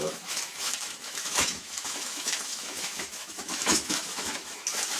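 White plastic mailer bag around a large parcel crinkling and rustling as hands grip and shift it, in irregular crackles.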